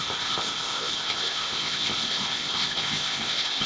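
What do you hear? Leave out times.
Horizontal band sawmill cutting through a large timber, a steady, high-pitched rasping noise of the blade in the wood over the running machine, broken by three momentary dropouts.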